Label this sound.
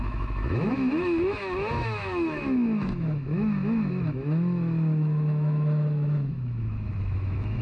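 motorcycle engine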